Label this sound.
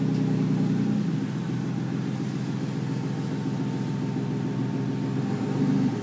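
car engine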